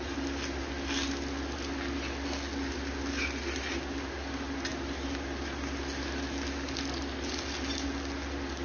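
Jaggery-and-flour pude batter sizzling and crackling on a hot griddle, with irregular crackles over a steady low hum.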